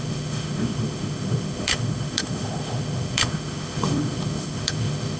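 Four sharp, separate clicks of a computer mouse button, spaced unevenly over a few seconds, with faint room hiss between them.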